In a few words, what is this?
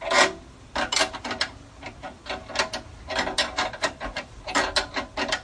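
lug wrench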